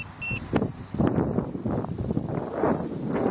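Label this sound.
battery alarm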